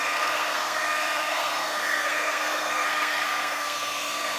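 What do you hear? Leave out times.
Handheld Revlon hair dryer running steadily, blowing air onto wet acrylic paint: a constant rush of air with a steady hum and whine.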